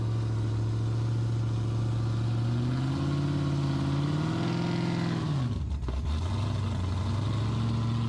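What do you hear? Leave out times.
Custom Chevrolet convertible's engine running, brought up from idle to a steady higher speed and held there for long stretches. It eases off briefly.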